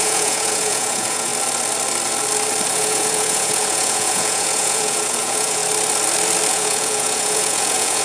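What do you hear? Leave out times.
A 20U industrial zig-zag sewing machine running steadily, its needle bar stitching a satin-stitch edge around an appliqué.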